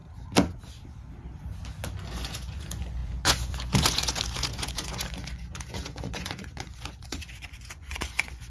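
Clear plastic bag of game cards crinkling as it is handled, the crinkling starting about three and a half seconds in, after a couple of sharp taps from cards being set down.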